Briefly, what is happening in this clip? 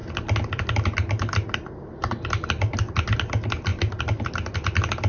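Steady typing on a Filco Minila-R mechanical keyboard fitted with Glorious Panda tactile switches and lubed Costa stabilizers: a dense run of keystroke clacks broken by a few brief pauses.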